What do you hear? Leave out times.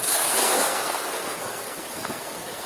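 Black Sea surf.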